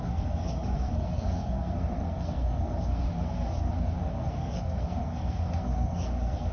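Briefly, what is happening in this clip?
Crochet hook working yarn through stitches: faint, irregular scratchy rubbing and light ticks over a steady low hum.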